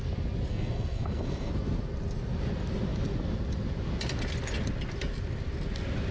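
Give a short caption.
Wind rumbling on the microphone and tyre noise from an e-bike riding along a tarmac road.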